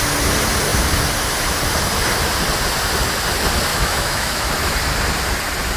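Waterfall: the steady rush of a large cascade of water plunging into its pool, heard from close by.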